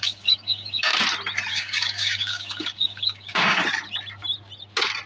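Dry hatched eggshells crackling and crunching as they are picked off an incubator's wire-mesh tray by hand, with three loud crunches. High peeping from newly hatched chicks and a steady low hum run underneath.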